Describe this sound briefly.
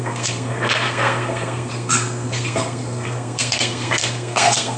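Scattered light taps, scuffs and rustles as two cats move about a cardboard box on a hardwood floor, over a steady low hum.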